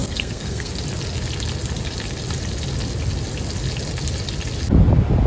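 Burgers sizzling in a frying pan: a steady hiss with light crackles. About five seconds in it cuts to storm wind gusting against the microphone in low, uneven rumbles.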